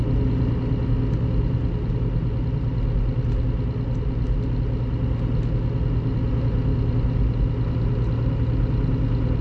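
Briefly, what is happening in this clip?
Scania K360IB coach's DC13 inline-six diesel engine running steadily, a low even drone that holds the same pitch throughout.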